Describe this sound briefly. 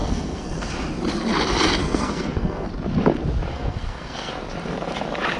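Wind buffeting the microphone of a skier's action camera during a downhill run.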